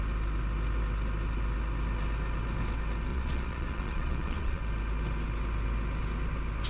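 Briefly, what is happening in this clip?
Chenglong 375 heavy truck's diesel engine running steadily while driving, heard inside the cab, with a low rumble and several steady tones.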